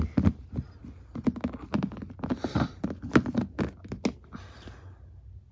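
Handling noise: a quick run of small knocks and taps with a couple of brief rustles, as plush toys are moved about and set down on a tabletop, dying away about four and a half seconds in.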